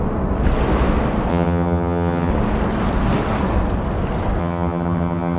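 Steady riverside ambience: wind and river-water noise with a low rumble.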